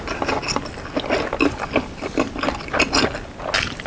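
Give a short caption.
A man biting into and chewing a Hungarian sausage and rice, with many short, irregular mouth clicks and a few louder bites.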